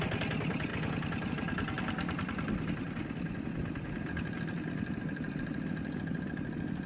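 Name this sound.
tractor engine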